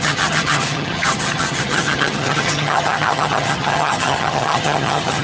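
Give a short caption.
Pen scratching on notebook paper in quick short strokes.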